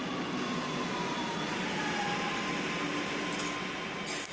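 Metro train slowing at the platform: steady rolling noise with an electric whine that falls slowly in pitch. A few sharp clicks come near the end.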